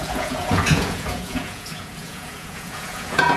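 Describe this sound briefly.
Kitchen tap running into a sink while dishes and pans are washed, with clattering knocks now and then.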